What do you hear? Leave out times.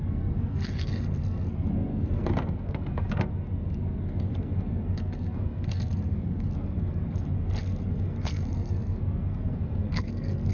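A striped bass splashing at the water's surface beside the boat as it is landed by hand and released. Short splashes and knocks come again and again over a steady low rumble.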